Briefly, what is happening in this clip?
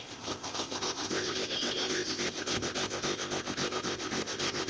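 Garlic cloves being grated on a metal box grater.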